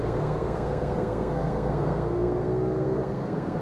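YCF 88 cc pit bike's small single-cylinder four-stroke engine running under way, heard from on board with a rush of noise, its note climbing a little about two seconds in as it accelerates.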